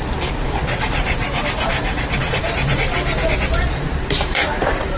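Coloured pencil scratching on a colouring-book page: faint, rapid back-and-forth strokes, several a second, that stop a little before four seconds in. About four and a half seconds in comes a single sharp tap.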